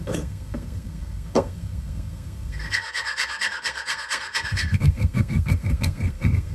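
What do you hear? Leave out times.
Copper lure blank being worked by hand: quick runs of rubbing and filing strokes.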